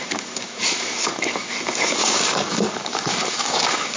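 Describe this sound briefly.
Sheets of paper rustling as a stack is leafed through, in short faint scrapes and flutters with a few light clicks.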